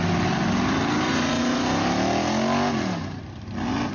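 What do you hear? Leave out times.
Big mud-truck engines revving hard in repeated rising pulls, over a steady low engine drone.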